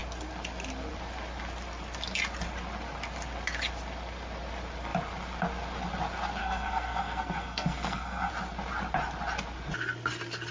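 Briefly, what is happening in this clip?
A spatula stirring and scraping thick oatmeal-and-egg porridge in a saucepan, with scattered sharp knocks against the pot over a steady low hum.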